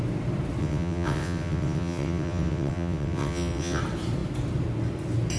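Clinks of dishes and cutlery on a table, a few short knocks over a few seconds, over a steady low hum of restaurant room tone.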